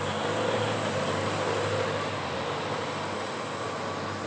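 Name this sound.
floodwater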